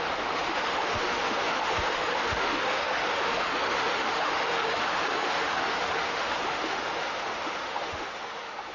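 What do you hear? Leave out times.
Steady sound of running, splashing water from a pool waterfall.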